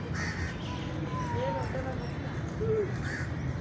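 Birds calling: a few harsh, crow-like caws, about half a second in and again near the end, with thin whistled bird notes between them. Faint distant voices sit underneath.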